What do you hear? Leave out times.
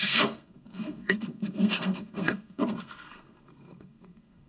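Hard plastic scraping and rubbing as a 3D-printed excavator bucket is pried off a printer bed and handled, with a few sharp clicks.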